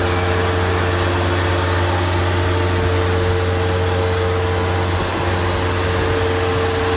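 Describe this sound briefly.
Bobcat 763 skid steer loader's diesel engine running, first at a low idle.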